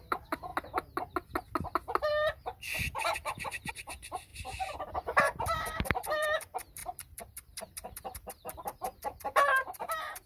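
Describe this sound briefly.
Aseel chickens clucking: quick runs of short clucks, broken by several longer, drawn-out calls.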